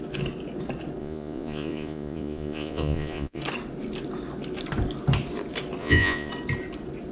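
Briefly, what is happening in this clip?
Metal fork clinking and scraping on a plate at scattered moments while a man eats, with quiet chewing between the clinks. A faint steady hum runs underneath.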